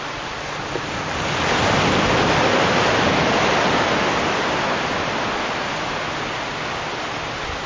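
A steady rushing outdoor noise that swells about one and a half seconds in and then slowly fades over the next several seconds.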